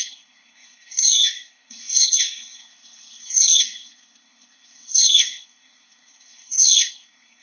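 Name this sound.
flying squirrel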